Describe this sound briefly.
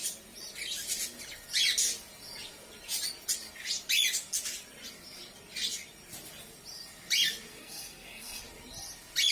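A flock of budgerigars chirping: short, sharp, high calls at uneven intervals, a few of them much louder than the rest.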